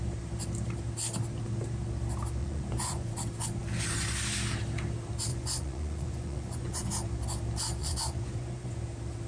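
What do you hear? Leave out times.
Wooden pencil scratching on drawing paper while sketching: faint quick strokes, with a few longer drawn-out strokes.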